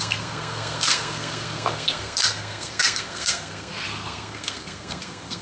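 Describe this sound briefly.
Irregular short crisp crunches and clicks, typical of hollow pani puri shells cracking as they are bitten and chewed, over a steady low hum.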